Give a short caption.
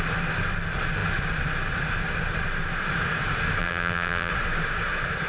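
Chevrolet Camaro 1LE at speed on a road course, heard from inside the cabin: a continuous engine drone mixed with wind and tyre noise.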